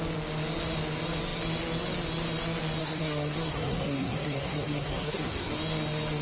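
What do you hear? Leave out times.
DJI Phantom quadcopter's motors and propellers buzzing steadily in flight, picked up by the on-board GoPro Hero 4's microphone. The buzz's pitch wavers slightly, with a thin high whine above it.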